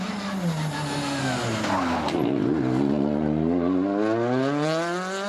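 Rally car braking into a tight junction, its engine note falling as it slows, then accelerating hard away with the engine note climbing steadily. A short break near the end marks an upshift.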